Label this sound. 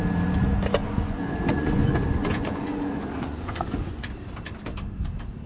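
vehicle engine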